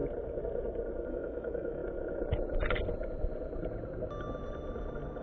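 Steady, muffled underwater rumble picked up by a camera underwater, with a brief burst of noise about two and a half seconds in.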